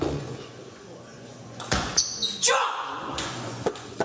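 Table tennis ball knocks off paddles and the table in a short rally, with the hall echoing after each hit. A player gives a brief shout near the end as the point is won.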